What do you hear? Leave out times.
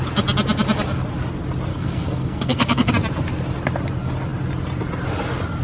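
Goats bleating.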